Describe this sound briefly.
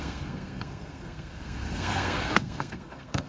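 Dodge Ram 1500 pickup's engine idling with a steady low rumble.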